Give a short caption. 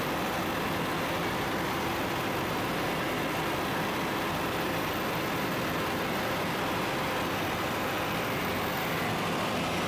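Tour helicopter's turbine engine and rotor heard from inside the cabin: a loud, steady, unbroken drone with thin high whining tones on top.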